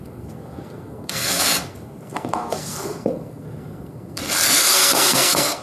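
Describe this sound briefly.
Cordless drill running in three bursts as it works into thick wood for deck screws.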